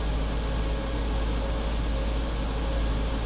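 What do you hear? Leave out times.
Steady whirring hiss over a low hum, like a fan running, unchanging throughout with no clicks or other events.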